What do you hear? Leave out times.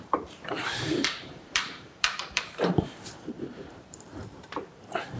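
Hand-lever arbor press pushing a square broach through a pilot hole in aluminum: a string of irregular sharp clicks and knocks as the lever is pulled down and lifted and the broach teeth cut, some with a dull low thud. The broach is cutting well.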